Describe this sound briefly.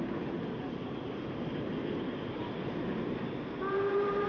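Narrow-gauge steam train's carriages rolling slowly past with a steady rumble.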